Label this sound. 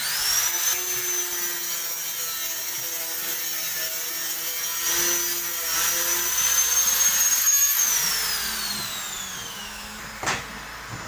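angle grinder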